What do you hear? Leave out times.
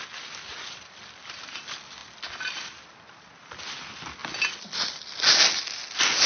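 Small shovel scraping and clinking through charcoal and ash in a stone fire pit.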